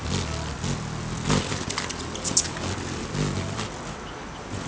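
Anna's hummingbirds giving a few short, high chips as they chase each other at a feeder, around the middle and again near the end, over a steady low hum.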